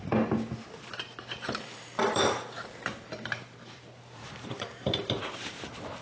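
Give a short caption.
Metal clinks and knocks from a cast-iron #5 bench plane being handled and its blade adjuster and frog parts worked.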